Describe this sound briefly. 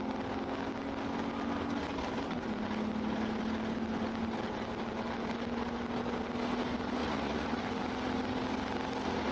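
BMW E36 328i's straight-six with a Remus cat-back exhaust, heard from inside the cabin along with tyre and wind noise. The engine note falls as the car slows early on.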